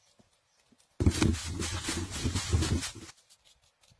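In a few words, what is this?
dry leaves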